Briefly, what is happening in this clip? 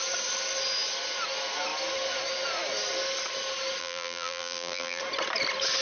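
Small electric angle grinder with a sanding disc running steadily as it sands a carved wood panel: a continuous high motor whine over the grinding hiss of disc on wood.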